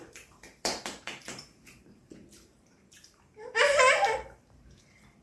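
A few quick clicks and rustles of toys being handled in a box, then a toddler's short high-pitched squeal about three and a half seconds in.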